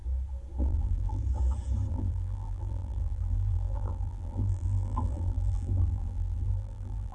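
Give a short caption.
Boat's outboard motor running with a continuous low rumble, with short hissing bursts several times and scattered small knocks.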